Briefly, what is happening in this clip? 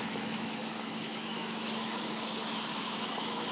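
A motor vehicle driving past.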